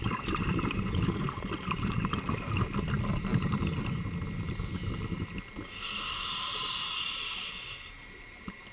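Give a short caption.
Scuba diver breathing through a regulator underwater: short hissing inhalations alternating with long stretches of bubbling exhalation, about three breaths in all.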